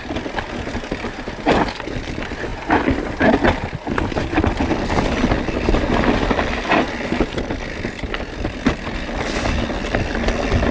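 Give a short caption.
Scott Spark RC full-suspension mountain bike ridden over dry, rough singletrack: tyres on dusty dirt, with frequent sharp knocks and rattles from the bike over bumps.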